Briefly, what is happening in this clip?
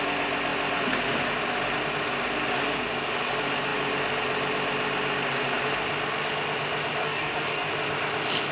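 Hyundai Robex 250NLC-3 crawler excavator's diesel engine running steadily while its hydraulics work the boom, arm and bucket.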